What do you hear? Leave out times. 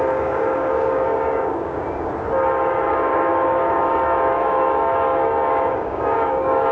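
Diesel locomotive air horn on an Amtrak train hauled by GE P42DC locomotives, sounding a loud multi-note chord in long blasts with short breaks as the train approaches.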